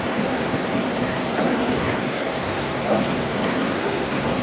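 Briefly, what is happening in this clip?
Heavy rain pouring steadily, a dense even wash of falling drops.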